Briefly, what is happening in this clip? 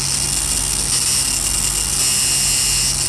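Small brushed DC motor driving a plastic fan through plastic gears, running at full speed with a loud, steady whir and hiss. It starts a moment in.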